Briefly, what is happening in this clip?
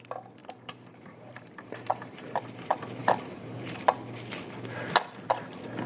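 Irregular light clicks, taps and scrapes of stiff electrical wires being handled and a plastic wire nut being twisted on by hand, over a faint steady low hum.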